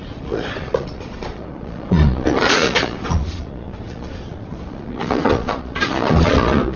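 Clunks and knocks of a RaceQuip fixed racing bucket seat on metal side mounts being set into a car's passenger footwell and shifted into place. The loudest thump comes a little over one and a half seconds in, with a further cluster of knocks near the end.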